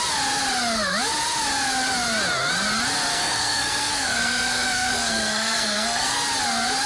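FPV quadcopter's motors and propellers buzzing loudly. The pitch rises and falls as the throttle changes, and it climbs sharply near the end.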